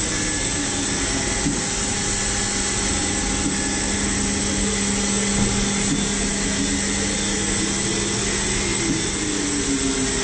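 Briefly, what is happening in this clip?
DMG MORI CTX beta 1250 TC turn-mill machining centre running inside its enclosure.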